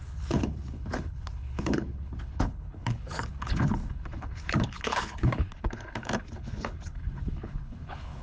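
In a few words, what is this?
cooler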